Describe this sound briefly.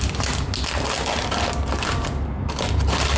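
Plastic snack packet crinkling in a dense run of crackles as it is handled and opened.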